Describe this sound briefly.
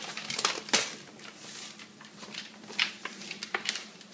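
Newfoundland dog rummaging and handling something that crinkles: irregular rustling, crinkling and sharp knocks, over a low steady hum.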